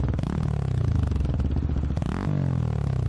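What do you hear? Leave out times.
Motorcycle engines idling and being revved in short throttle blips at a standstill, several bikes one after another: among them a Honda Silver Wing GT600 scooter's parallel twin through an aftermarket Moriwaki exhaust and a Yamaha Serow 250's single-cylinder engine through a Beams exhaust.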